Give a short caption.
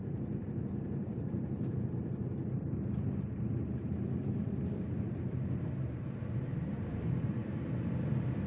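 MAZ-103 city bus driving, heard from inside the passenger cabin: a steady engine and drivetrain hum whose pitch drifts up and down with speed.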